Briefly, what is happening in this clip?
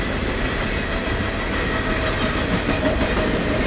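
CSX freight train rolling past: a steady rumble of wheels on rail.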